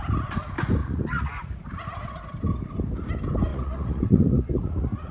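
Farmyard fowl calling repeatedly, several calls following one another, over a low irregular rumble that swells about four seconds in.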